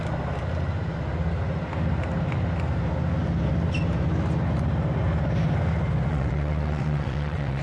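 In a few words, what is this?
vehicle engine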